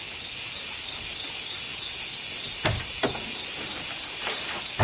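Steady chorus of insects, a high hiss running throughout, with three short knocks: two about three seconds in and a louder one near the end.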